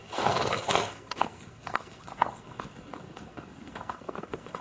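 Horse hooves clopping on brick paving as a horse walks, with a loud rushing noise lasting under a second about half a second in.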